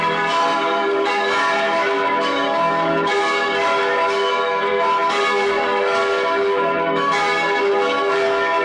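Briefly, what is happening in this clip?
Full peal of four heavy bronze church bells, tuned e′, gis′, h′ and cis′ and cast in 1949 by the Junker foundry of Brilon, heard up close inside the belfry. The bells swing together, their clappers striking over and over in an irregular overlapping pattern, with a loud, continuous mass of ringing tones.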